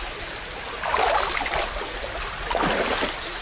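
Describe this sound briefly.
Outdoor ambience with a steady background hiss.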